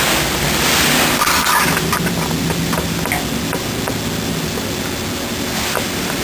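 Footsteps and handling clicks from someone walking through an empty apartment, over a steady low hum. A quick cluster of knocks about a second in is the loudest part, followed by a few single clicks.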